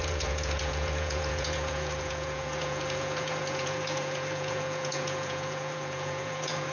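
Egg-dipped bread frying in oil on a flat iron tawa: scattered small crackles and pops of the sizzle. A low steady hum fades out about two and a half seconds in, and a couple of soft knocks come near the end.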